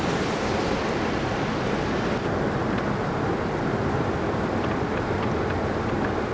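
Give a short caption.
Steady loud rush of a muddy river in flood, swollen by typhoon rain.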